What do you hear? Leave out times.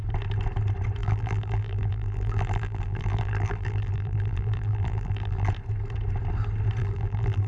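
Mountain bike descending.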